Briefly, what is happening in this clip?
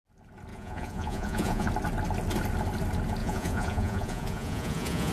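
Thick pepper-and-tomato sauce simmering in a stainless steel pot, bubbling steadily with many small pops.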